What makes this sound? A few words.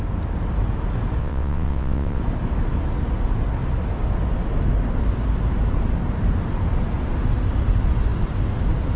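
traffic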